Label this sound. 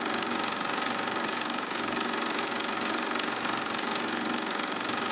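film projector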